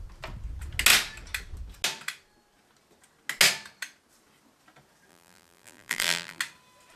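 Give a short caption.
Hand staple gun driving staples into a wooden frame to fasten chicken wire: about seven sharp snaps at irregular intervals.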